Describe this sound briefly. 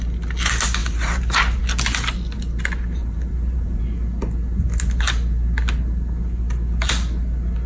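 Small irregular clicks, scratches and crackles, in a few clusters, as a weeding hook and fingernails pick and peel small pieces of cut iron-on vinyl off its carrier sheet on a light pad. A steady low hum runs underneath.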